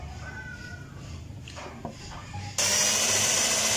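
Power drill starting about three seconds in and running steadily as it bores a hole through a hardened patch of instant-noodle seasoning powder and super glue on a motorcycle side-cover bracket. Before it, only faint handling sounds.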